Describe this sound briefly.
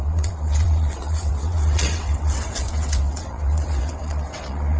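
Light clicks and rubbing from a nylon zip tie being threaded and pulled tight around cables on a 3D printer's aluminium extrusion frame, over a steady low hum.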